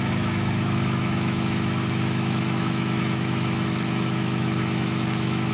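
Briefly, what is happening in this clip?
Enstrom 280 helicopter's four-cylinder Lycoming piston engine and rotors heard from inside the cabin in flight, a loud steady drone that holds one even pitch throughout.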